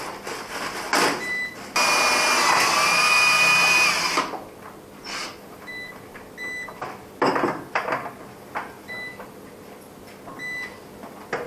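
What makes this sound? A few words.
drill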